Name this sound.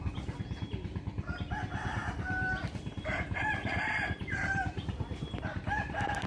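rooster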